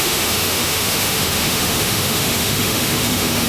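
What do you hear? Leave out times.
Steady rain falling, an even hiss.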